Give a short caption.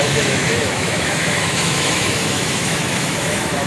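Background voices of a few people talking, faint and off-mic, over a steady low rumble.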